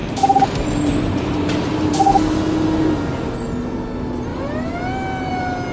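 A fire truck heard from inside its cab, its engine running under a steady drone. Two short, stuttering horn blasts come about half a second and one and a half seconds in. About four seconds in, the siren winds up, then begins a slow falling wail, warning traffic to clear the way.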